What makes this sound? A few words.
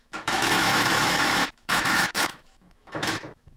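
power driver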